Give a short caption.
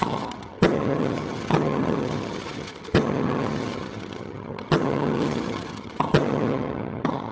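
Kimbolton Fireworks Sovereign 150-shot compound barrage firing a steady run of shots.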